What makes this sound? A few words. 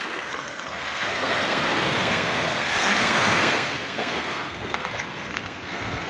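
ocean waves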